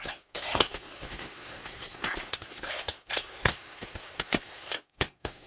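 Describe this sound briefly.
Stir-frying at a gas stove: a spatula clacking and scraping against the pan in irregular knocks, with patches of sizzling. Birds call in the background.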